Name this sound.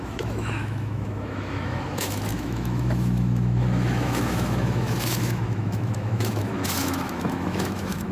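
car engine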